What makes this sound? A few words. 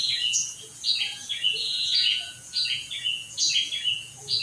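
wildlife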